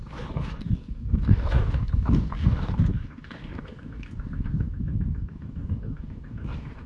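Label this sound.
water splashing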